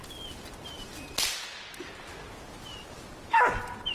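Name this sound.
gunshot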